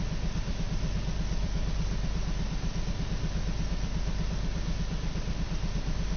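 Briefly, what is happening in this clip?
Steady electrical buzzing hum with hiss, unchanging throughout, with a thin steady tone above it. This is noise on the audio track of a tape transfer, with no program sound over the title cards.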